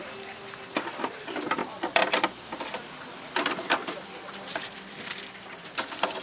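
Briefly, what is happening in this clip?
Kitchen clatter at a street-food stall: irregular knocks and clicks of utensils and dishes, some ringing briefly, over a steady hiss.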